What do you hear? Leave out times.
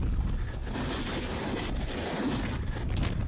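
Freight train of empty stake flat wagons passing close: a heavy rumble with a rapid clatter of wheels over rail joints, and wind buffeting the microphone.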